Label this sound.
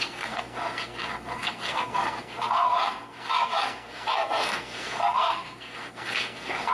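filler spreader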